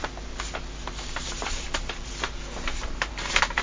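A large rolled-up paper poster being handled and unrolled, giving irregular rustling and crackling.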